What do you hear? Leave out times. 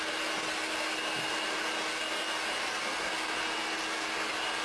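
Hand-held hair dryer running steadily while blow-drying hair: an even rush of air with a faint steady hum under it.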